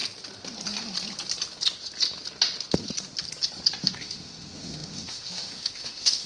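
Dogs licking and shuffling close by on a wooden floor: a fast, irregular patter of small wet clicks, with one low thump about two and a half seconds in.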